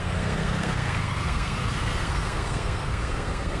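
Steady wind noise on a bicycle-mounted camera's microphone while riding in street traffic, with motorcycle and tricycle engines running close alongside.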